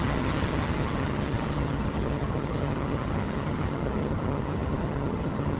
Knieper West, Stralsund, Deutschland - Hurricane Xaver over Stralsund
5 December 2013, 22:03